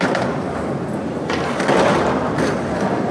Carrer de Joaquín Costa, Barcelona, Espagne - Barcelone - MACBA -skaters
Barcelone - MACBA (Musée d'Art Contemporain de Barcelone)
L'esplanade du musée est un paradis (ou un enfer son leur niveau) des skaters espagnols.
Ambiance fin de journée.
ZOOM F3 + AKG 451B